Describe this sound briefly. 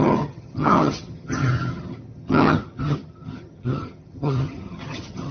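Husky puppy growling and yapping at its own reflection in a mirror: a string of short, pitched growls and yaps.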